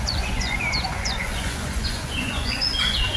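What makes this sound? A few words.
bird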